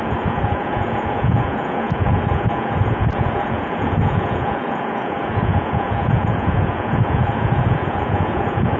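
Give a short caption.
Steady room noise, a hiss with a faint hum like a running fan, with irregular low bumps throughout.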